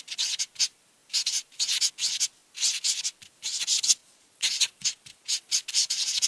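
Felt-tip marker pen writing on a large white sheet: a run of short scratchy strokes, one per pen stroke, with brief pauses between letters.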